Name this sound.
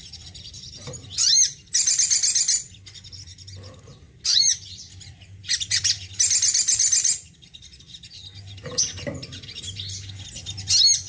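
sunbird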